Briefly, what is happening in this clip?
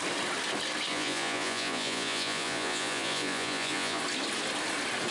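Kitchen tap running into a stainless-steel sink as a kakariki bathes in the stream, with splashes from its fluttering wings.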